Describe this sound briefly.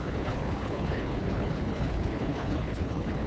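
A consist of GE four-axle diesel freight locomotives rolling slowly past.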